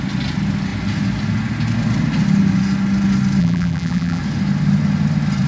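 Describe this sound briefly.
John Deere 4066R compact tractor's diesel engine running steadily under load while it pulls a 6-foot bush hog rotary cutter through tall grass; the drone shifts slightly in pitch a couple of times.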